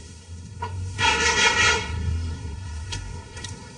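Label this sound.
car horn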